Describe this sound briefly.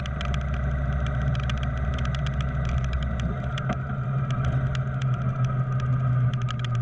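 Motorcycle riding at steady road speed: the engine runs under a constant rush of wind.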